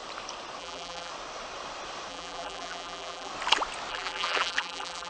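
River water running steadily, with a few sharp splashes about three and a half to four and a half seconds in as a small brown trout is let go from the landing net into the stream.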